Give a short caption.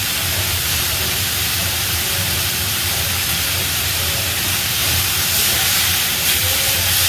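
Vegetables sizzling as they stir-fry in a frying pan, stirred with a spatula that now and then taps the pan.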